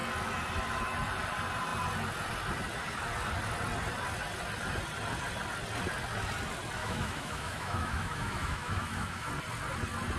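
Small gasoline engine of a walk-behind shed mover running steadily.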